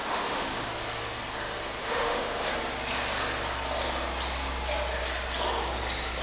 water reservoir - KODAMA document
the sound inside of the village water reservoir - above la pommerie, france - recorded during KODAMA residency September 2009
France, 20 October 2009